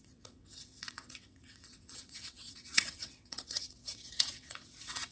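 Folded paper crinkling and rustling in the hands as a layer of the model is worked into a fold: faint scattered crackles, the sharpest about three seconds in and again just after four seconds.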